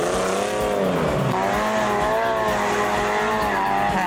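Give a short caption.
An off-road vehicle's engine revving hard, its pitch rising and falling again and again and wavering as the load changes, over a rushing noise of spinning tyres.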